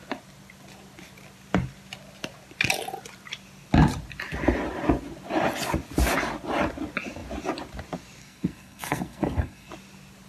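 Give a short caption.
Wooden spoon stirring thick shaving-cream slime in a bowl: irregular squishing and scraping strokes.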